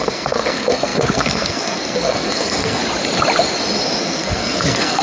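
River water washing and splashing around a camera held at the waterline, with a few small splashes and knocks in the first second, then a steady rush of water.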